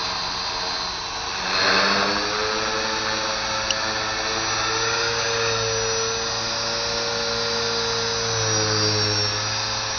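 Align T-Rex 450 Pro electric RC helicopter in flight at a distance: a steady hum of rotor and motor whose pitch drifts gently up and down as it manoeuvres, with a short burst of rushing noise about one and a half seconds in.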